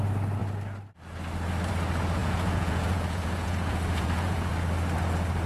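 Snowplow locomotive's diesel engine running steadily under load, with a low hum under the rush of snow being ploughed aside. The sound fades out briefly and comes back about a second in.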